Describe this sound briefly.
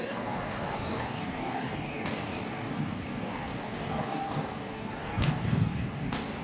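Badminton rackets striking a shuttlecock in a rally.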